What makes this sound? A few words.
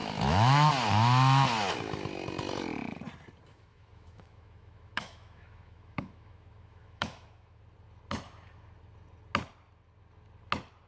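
chainsaw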